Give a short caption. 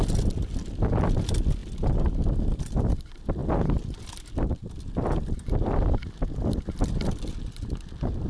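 Mountain bike riding fast down a bumpy dirt forest trail: tyres and wind on the microphone make a heavy low rumble, with constant rattling and knocking from the bike over the bumps.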